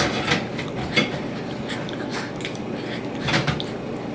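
A baby's short breathy sounds and mouth noises while being spoon-fed puree, a few of them scattered through a few seconds.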